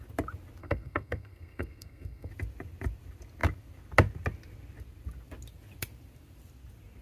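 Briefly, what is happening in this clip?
Vintage Victorinox 84mm Camper Swiss Army knife being worked to free its tools during cleaning, its springs giving sharp snaps.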